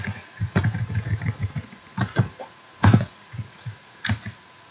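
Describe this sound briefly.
Typing on a computer keyboard: irregular keystroke clicks.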